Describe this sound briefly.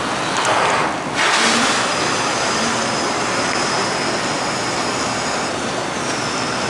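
Several people breathing slowly and audibly in and out together through their mouths, a steady hiss of air, as a paced eight-count inhale and eight-count exhale breathing exercise.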